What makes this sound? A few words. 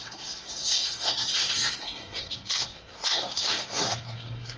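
card pack wrapper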